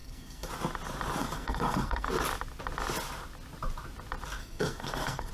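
A small knife slicing through packing tape on a cardboard box, in irregular scraping, crackling strokes with small clicks. Near the end there are a few sharp clicks as the knife is set down on the wooden table.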